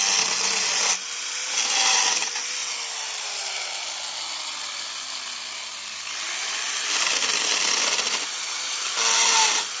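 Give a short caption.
Small chainsaw cutting through Sang Mon bamboo near the ground, running continuously. Its pitch slides and its loudness rises and falls as the chain bites into the culms and eases off.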